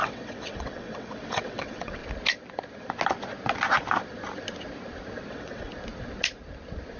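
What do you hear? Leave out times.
Cardboard packaging and a plastic power adapter being handled: rustling and scraping as a small accessory box is lifted out of the tray and opened.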